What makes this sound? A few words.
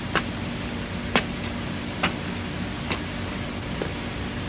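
footsteps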